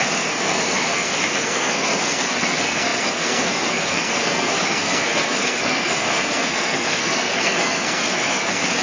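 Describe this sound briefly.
Heavy tropical downpour: torrential rain pouring down in a loud, steady hiss that never lets up.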